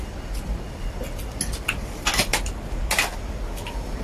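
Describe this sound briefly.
Metal forks and spoons clinking and scraping against steel food trays in many light, irregular clicks, with eating and chewing between them.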